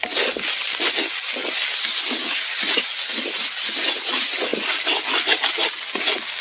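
A wooden spatula stirring and scraping a fish and spice mixture around a metal kadai, in strokes about twice a second over a steady frying sizzle. The stirring starts just after the opening moment.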